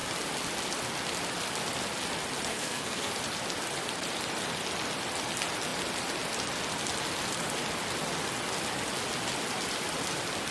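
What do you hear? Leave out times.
Steady rain pouring onto wet pavement, an even, dense patter of drops splashing on the hard surface.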